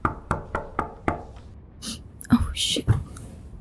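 Five quick knocks on a door, about four a second, followed about a second later by a short stretch of hiss and brief voice-like sounds.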